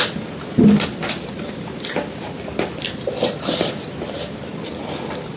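Soft close-up eating sounds: chewing and wet mouth smacks while a multigrain paratha is torn by hand. A few short clicks and smacks, the loudest about a second in.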